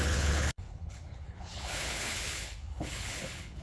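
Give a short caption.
Ford 4.2-litre V6 idling roughly with a steady hiss of air, the rough idle caused by a small vacuum leak at the PCV hose elbow.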